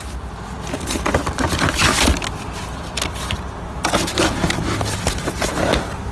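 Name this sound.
vinyl records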